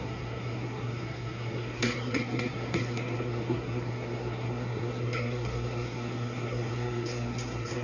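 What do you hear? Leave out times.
Knife and fork clinking and scraping against a plate as cooked venison backstrap is sliced: scattered sharp clinks.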